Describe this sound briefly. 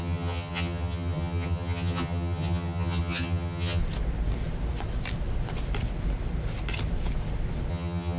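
Baseball trading cards being flipped through one at a time in the hands, a stack of glossy cards giving irregular light clicks and slaps, over a low steady hum.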